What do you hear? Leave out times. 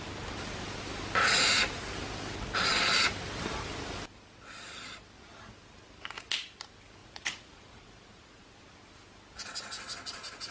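Felt tips of dual-tip alcohol markers scratching across paper.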